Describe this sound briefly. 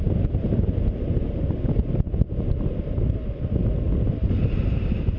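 Wind buffeting the camera's microphone in paraglider flight: a steady, loud low rushing.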